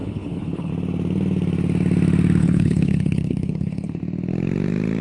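Harley-Davidson Road King Custom's 96-cubic-inch Twin Cam V-twin running through Rinehart True Dual exhaust with an even pulse, then revving up near the end, its pitch rising.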